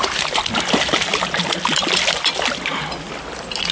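A hooked trout splashing at the surface of the pond while it is played in. The splashes are quick and irregular, densest around the middle, and they thin out in the last second.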